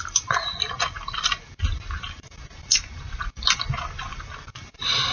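Close-up mouth sounds of boiled artichoke leaves being pulled through the teeth and chewed: soft wet clicks and smacks, with two sharper clicks about three and three and a half seconds in.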